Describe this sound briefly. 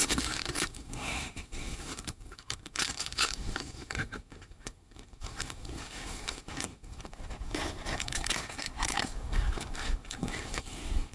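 Paper and plastic bags crinkling and tearing as scissors cut them open over a graft, in irregular rustles and snips.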